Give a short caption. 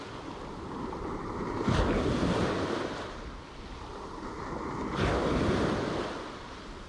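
Small waves breaking on a sand-and-pebble beach.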